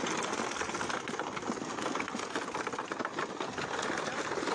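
Water splashing and dripping as a wet fine-mesh fish-corral net is hauled in by hand, a dense patter of many quick small clicks and spatters.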